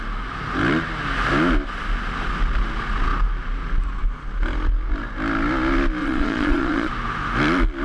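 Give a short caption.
Motocross bike engine racing hard, heard close up from a camera on the bike.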